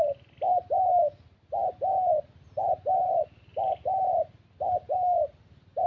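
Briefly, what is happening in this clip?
Spotted dove cooing.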